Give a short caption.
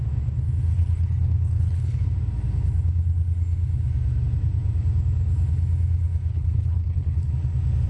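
Freight train wagons rolling past close by: a steady low rumble of wheels on the rails.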